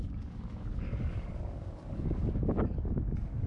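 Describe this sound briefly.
Steady engine drone over low rumbling noise.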